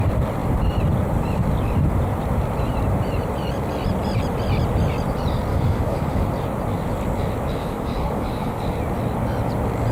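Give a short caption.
A bird calling in a series of short calls.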